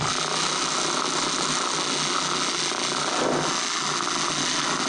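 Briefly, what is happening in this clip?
Small battery-powered milk frother running in a glass jar, its whisk churning oil and melted beeswax into an emulsion.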